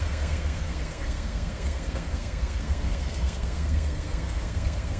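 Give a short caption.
A steady low hum under a faint hiss, with a few soft, scattered clicks from prairie dogs gnawing on sugarcane.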